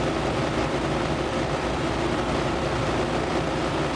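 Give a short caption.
Light single-engine propeller aircraft's piston engine and propeller running steadily in level flight, heard from inside the cockpit as a constant drone over rushing air.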